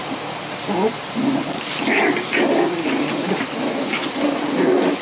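Bichon puppies vocalizing as they play-fight, a string of short low calls starting about half a second in, with scattered soft clicks.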